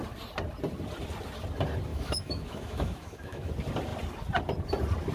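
Wind rumbling on the microphone aboard a small boat on a lake, with irregular short knocks and splashes.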